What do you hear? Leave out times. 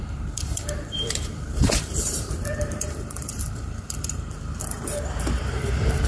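Metal scissors clicking and snipping purple snap pea pods off the vine: a few sharp metallic clicks.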